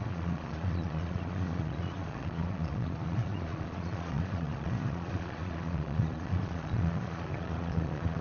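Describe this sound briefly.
A machine running steadily: a continuous low hum with an even rushing noise over it.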